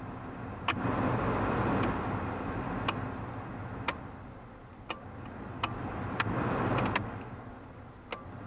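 Ford Explorer's heater blower fan blowing air through the dash vents, swelling and dropping back three times as the fan-speed knob is clicked through its settings, with sharp clicks from the knob. With a new blower motor resistor plugged in, the fan runs on the lower speeds again instead of only on high.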